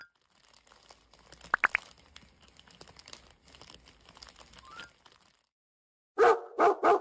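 Campfire crackling for about five seconds, a fine hiss with scattered pops. Near the end come three quick dog barks, then a short low thud.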